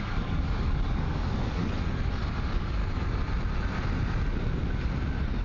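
Kawasaki 900cc cruiser motorcycle riding along a street, its engine running under heavy, steady wind noise buffeting the camera's microphone.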